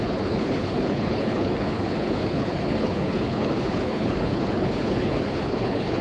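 Steady rushing background noise, even in level throughout, with no distinct clicks or knocks.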